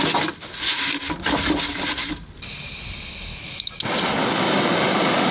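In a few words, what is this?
gas torch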